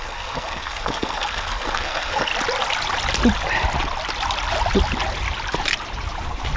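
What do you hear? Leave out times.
Small creek running and trickling over stones, with irregular footsteps on rock and wet mud as someone crosses it.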